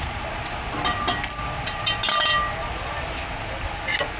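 Metal cookware clinking: a few light clicks about a second in, then a brief ringing clang a little past two seconds, like a metal pot lid being handled against the pot.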